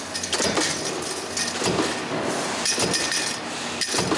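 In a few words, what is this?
factory machinery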